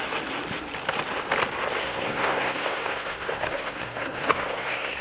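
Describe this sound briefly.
Shelled corn pouring out of a tilted feed bag onto snow and dead leaves.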